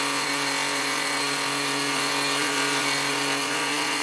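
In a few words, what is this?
model engine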